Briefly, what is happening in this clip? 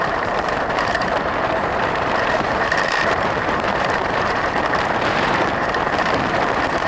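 Trek 4900 hardtail mountain bike rolling over a gravel road: a steady rush of tyres on loose stones with rattling from the bike.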